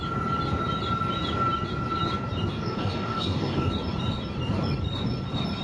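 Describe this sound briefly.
Freight train's covered hopper cars rolling past with a steady rumble of steel wheels on rail.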